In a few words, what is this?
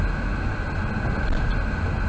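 car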